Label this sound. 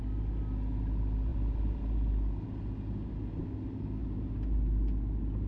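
mini excavator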